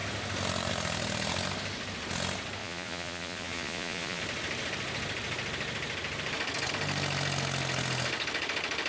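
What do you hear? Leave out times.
Mahindra tractor's diesel engine running under load as it pulls a loaded trailer over a muddy, rutted track, the engine note rising and falling.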